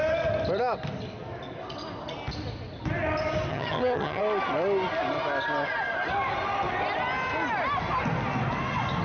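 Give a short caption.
Basketball dribbled and bouncing on a hardwood gym floor during play, amid overlapping shouts and chatter from players and spectators, echoing in a large gym.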